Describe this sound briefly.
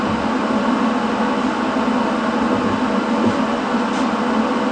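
Rusty steel tube frame being worked: metal clanking.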